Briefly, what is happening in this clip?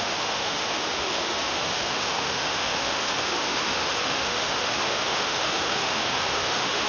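Heavy rain pouring steadily, a dense even hiss.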